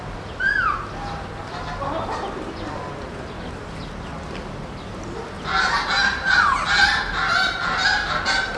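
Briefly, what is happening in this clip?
Animal calls.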